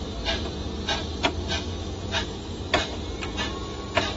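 Model railway turntable turning its bridge, its drive giving faint, regular ticks about every half second, with three sharper clicks among them.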